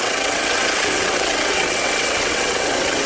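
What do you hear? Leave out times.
Air ambulance helicopter lifting off, its rotor and turbine running with a steady high-pitched whine.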